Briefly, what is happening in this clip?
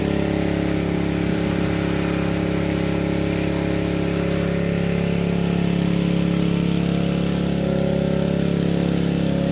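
A small engine running steadily at a constant speed.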